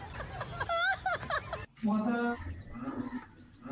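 A person's voice making wordless sounds with wavering pitch, cut off abruptly just under halfway through, after which short voiced sounds from another take follow.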